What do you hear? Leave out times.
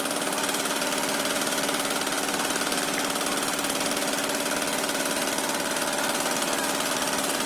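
Motor-driven meat grinder running steadily with an even hum as raw meat is pushed by hand into its hopper and mincing.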